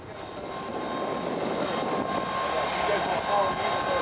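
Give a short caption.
The B-24 Liberator's Pratt & Whitney R-1830 radial engines running.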